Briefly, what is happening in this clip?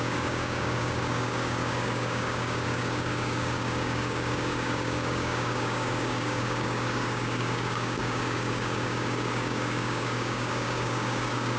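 Steady hum and hiss of a shop fan running, with a few light clicks of small carburetor parts being handled.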